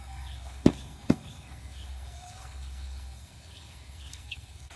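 Two sharp knocks about half a second apart, over a low steady outdoor background with faint bird chirps.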